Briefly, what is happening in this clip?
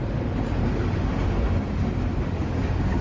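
Freight train of loaded refrigerated boxcars rolling past at a grade crossing, a steady low rumble and clatter of steel wheels on the rails.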